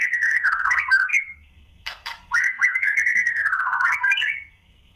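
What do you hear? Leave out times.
Male white-rumped shama (murai batu) singing loud, varied phrases: rich warbling bursts with short pauses between them.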